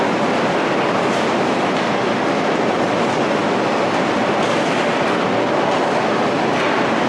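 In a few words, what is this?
room noise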